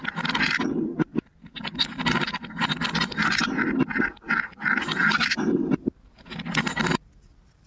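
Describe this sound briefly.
Small balls rolling down a wooden chute and circling around inside a wooden bowl, one rolling run after another.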